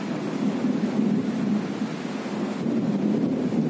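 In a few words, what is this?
thunderstorm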